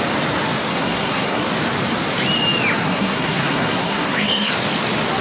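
Fountain water jets and a large water-cannon spray splashing into a pool: a steady rushing hiss of falling water. Two short high chirps cut through it, about halfway and again later.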